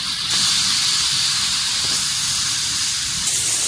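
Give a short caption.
N-scale model N700 series Shinkansen running along the track: a steady hissing whir of its wheels and motor.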